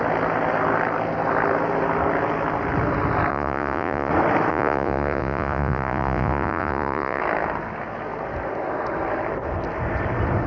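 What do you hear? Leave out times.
Mi-8MTV-1 helicopter flying overhead: the steady noise of its main rotor and twin turboshaft engines.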